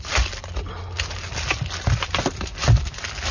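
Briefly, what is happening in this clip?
Hands handling a pleated cabin air filter, its plastic frame and plastic wrapping: irregular crinkling and crackling, with scattered clicks and a few sharp knocks.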